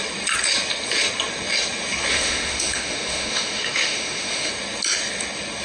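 Close-miked eating: wet chewing and mouth smacks with scattered sharp clicks of a utensil, the loudest about half a second, a second and five seconds in.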